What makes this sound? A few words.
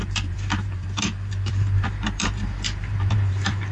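brake line fitting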